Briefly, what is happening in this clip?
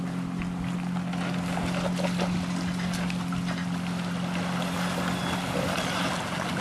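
Engine idling steadily, a low even hum, while a trailered boat is backed down a ramp into the water.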